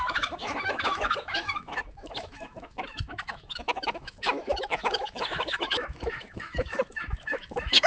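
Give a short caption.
Chickens clucking steadily.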